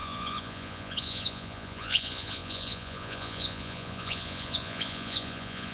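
A quick run of about seven short, high-pitched calls, each rising and falling, with a lower, softer call near the start and another near the end, over a steady low hum.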